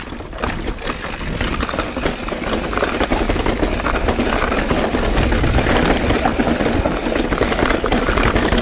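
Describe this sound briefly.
Mountain bike riding over rough trail: a continuous rattle and tyre noise from the bike, with wind rumbling on the microphone.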